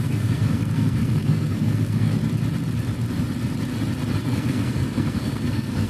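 Gas wok burner running at full flame with a steady low roar under a large wok of frying vegetables.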